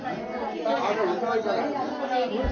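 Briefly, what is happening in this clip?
Several people talking at once: overlapping chatter in a room.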